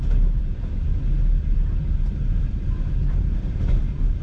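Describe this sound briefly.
Steady low rumble of a moving vehicle, with no clear breaks.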